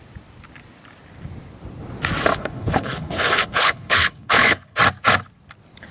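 Cordless impact driver sinking screws into a treated-pine fence board, in a run of short bursts starting about one and a half seconds in and stopping shortly before the end.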